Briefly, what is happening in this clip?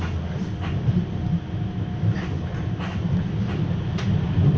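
A Rheinbahn light-rail train pulling in alongside the platform, growing louder as it comes.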